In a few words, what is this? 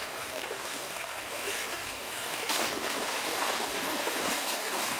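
stream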